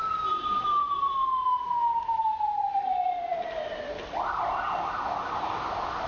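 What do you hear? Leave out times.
A siren wailing.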